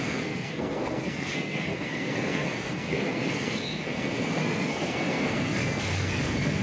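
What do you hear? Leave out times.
Train running through the station on the rails, with clickety-clack and a steady high-pitched wheel squeal throughout.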